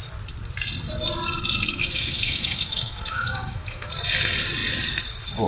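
Smoked fish sizzling in shallow oil in a wok, a steady hiss, as a metal spatula presses the fish down into the oil.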